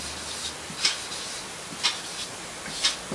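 A clock ticking faintly, one sharp tick about every second.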